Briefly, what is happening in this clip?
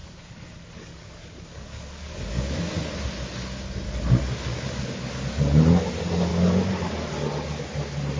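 Nissan Terrano's engine running at low revs while the car sits in deep water.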